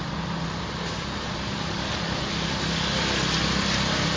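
Steady low rumble of a motor vehicle engine running, with traffic noise that grows a little louder in the second half.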